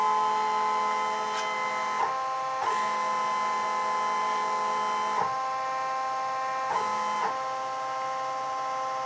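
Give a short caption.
Stepper motors driving the X and Y axes of a Shizuoka AN-S CNC milling machine as it runs a program: whining tones over a steady hum.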